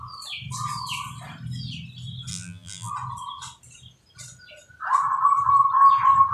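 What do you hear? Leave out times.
Caged zebra doves (perkutut) cooing.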